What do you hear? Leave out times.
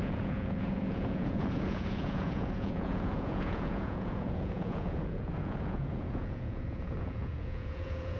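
Snowmobile engine running at speed, with wind rushing over the microphone.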